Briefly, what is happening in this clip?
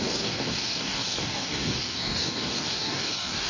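Two saddle-tank steam locomotives rolling slowly past close by, with a steady hiss of steam over a low rumble of the running gear.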